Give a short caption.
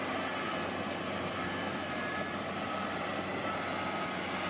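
FMWorld Bimo X rice combine harvester running.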